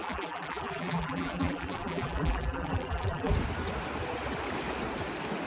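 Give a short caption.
Shallow river water rushing steadily over a rocky bed, with rapids nearby.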